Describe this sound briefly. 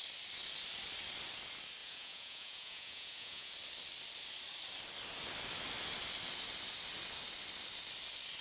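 Underground lawn sprinkler heads blowing out compressed air with a spray of water mist.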